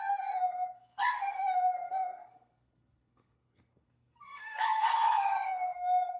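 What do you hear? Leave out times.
French bulldog howling.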